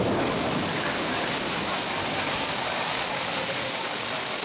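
Heavy rain pouring down in a loud, steady rush.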